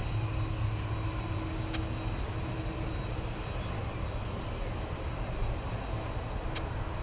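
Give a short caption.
Boeing 767-300 freighter's jet engines at taxi power, heard as a steady low rumble and hiss with a faint constant hum.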